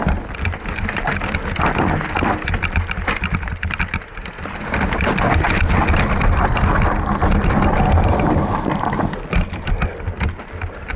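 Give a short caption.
Mountain bike riding down a dirt forest trail: tyres crunching and crackling over dirt, leaves and stones, and the bike rattling over bumps, with a low rumble of wind on the camera's microphone. The noise swells and eases with the terrain and dips quieter a couple of times.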